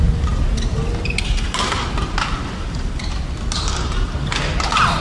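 Badminton rally: sharp cracks of rackets striking a shuttlecock, about six of them at irregular gaps of half a second to a second, over a steady low rumble of a large indoor arena.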